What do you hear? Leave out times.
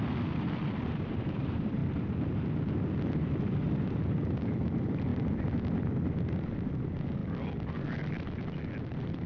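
Saturn V launch vehicle's five F-1 first-stage engines running at full thrust during liftoff and climb-out: a loud, continuous low rumble.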